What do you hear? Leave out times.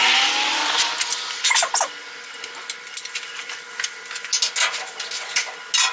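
Hand ratchet wrench clicking in short quick runs, with scattered metal clinks, while bolts are worked loose on an old pickup's bed and frame.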